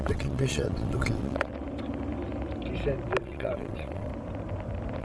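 Car cabin noise while driving: a steady low rumble of road and engine noise heard from inside the moving car.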